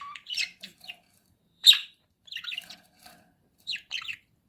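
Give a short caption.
Budgerigars chirping and warbling close up: an irregular run of short, quick chirps and chatter, broken by a few louder, sharp calls.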